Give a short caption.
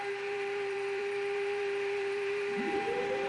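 Two electric motors start one after the other: a plunge router and its dust-extraction vacuum.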